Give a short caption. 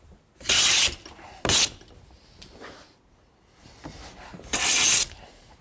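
No. 4 metal smoothing plane taking about five short strokes along a wooden moulding blank, each stroke a brief hissing shave with pauses between. These are smoothing passes over a surface left rough by a coarse-set plane.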